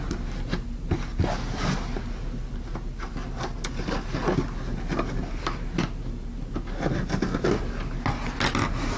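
A shipping parcel being opened by hand: scattered rustling, scraping and clicking of the packaging, busier near the end.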